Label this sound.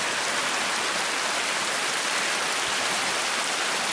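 river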